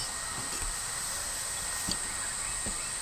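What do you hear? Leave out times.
Outdoor ambience: a steady noise bed with a thin, continuous high-pitched hum and an unsteady low rumble.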